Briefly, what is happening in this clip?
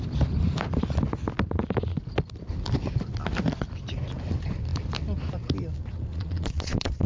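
Car driving over a rough road.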